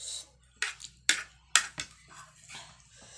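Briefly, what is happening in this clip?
Close-miked mouth sounds of someone eating ramen noodles: slurping, chewing and wet lip smacks.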